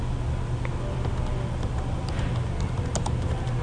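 Computer keyboard typing: scattered key clicks over a steady low hum.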